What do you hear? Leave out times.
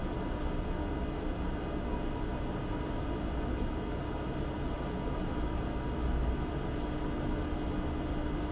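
Two-car ČKD Tatra T6A5 tram running along the track, heard from the driver's cab.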